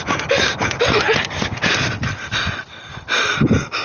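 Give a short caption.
A person running hard, gasping and breathing heavily, with quick footsteps on the forest floor and the phone microphone jostled.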